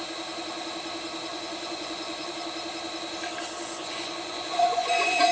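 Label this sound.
CNC router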